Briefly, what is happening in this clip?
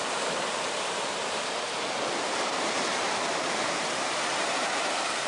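Small waves breaking and washing up a sandy beach.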